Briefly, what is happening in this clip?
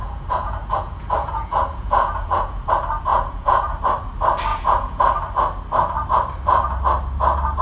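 Model steam locomotive sound decoder, a Zimo MX648R playing a Peckett 0-4-0 saddle tank sound file through a tiny 20 mm speaker.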